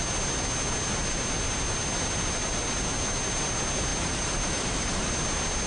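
Steady hiss of recording static, with a thin, steady high-pitched whine running through it.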